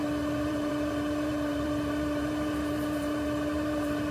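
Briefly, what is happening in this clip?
Shop vac running steadily with a constant whine, its hose stuck in the car's tailpipe to draw negative pressure through the exhaust system.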